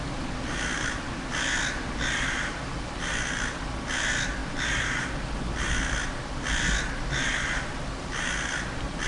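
A crow cawing in sets of three, four sets in a row, the caws evenly spaced, over a low wind rumble.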